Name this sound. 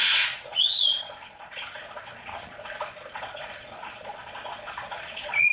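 leafbird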